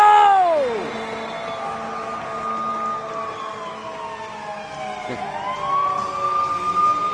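Arena goal siren sounding for a goal. It holds one pitch for about two seconds, glides slowly down over the next few seconds, then rises back up and holds again near the end.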